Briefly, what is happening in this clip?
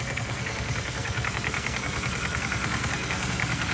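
Vintage farm tractor engines running steadily under load while ploughing.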